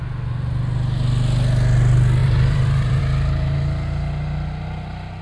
stolzembourg, rue principale, motorbike
A motorbike passing by on the road to Vianden.
Stolzemburg, Hauptstraße, Motorrad
Ein Motorrad fährt auf der Straße nach Vianden vorüber.
Stolzemborg, rue principale, motocycles
Une moto roulant sur la route en direction de Vianden.
Project - Klangraum Our - topographic field recordings, sound objects and social ambiences
Putscheid, Luxembourg, 9 August, ~23:00